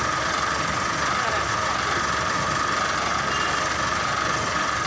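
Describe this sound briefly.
Large bus engine idling steadily, with a constant high whine over its running, and people talking around it.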